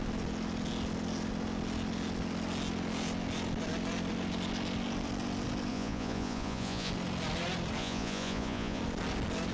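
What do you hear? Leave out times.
Steady engine drone from a pack of riders on dirt bikes, ATVs and scooters cruising together, mixed with road and wind noise.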